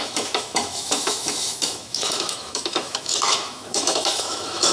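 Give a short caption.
Light metallic clicks and clinks of an 8 mm hex key working a bolt loose and turning it out, many small irregular ticks.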